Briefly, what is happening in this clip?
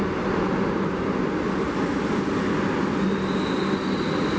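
New York City subway train on the IRT Broadway line pulling into the station and braking to a stop, with a continuous loud rumble of wheels on rail.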